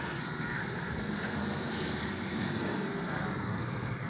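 Steady outdoor background noise, an even hiss and rumble with no distinct event, and a faint click near the end.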